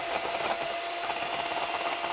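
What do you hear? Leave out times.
Handheld electric hand mixer running steadily, its twin beaters whipping heavy cream in a stainless steel bowl.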